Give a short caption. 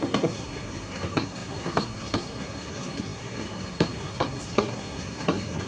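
Butcher's cleaver chopping beef into chunks on a wooden log chopping block.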